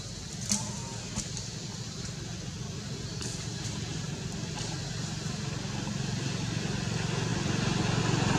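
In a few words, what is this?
ambience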